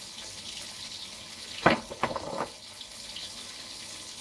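Kimchi being mixed by hand with sesame oil in a glass bowl: wet squishing over a steady hiss, with a few sharp knocks about two seconds in as the seasoning jars are handled.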